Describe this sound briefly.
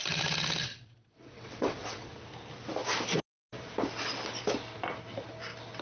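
Short bursts of a Milwaukee cordless drill driving screws into wood.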